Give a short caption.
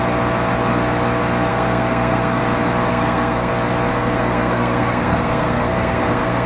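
Laser cutter running: a steady mechanical hum of its fans and pumps.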